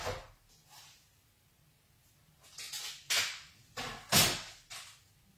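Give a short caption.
Big Shot die-cutting machine being hand-cranked to cut a thick piece of cardstock: a long run of creaks and clicks, a pause.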